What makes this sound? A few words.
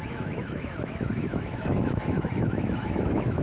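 jet aircraft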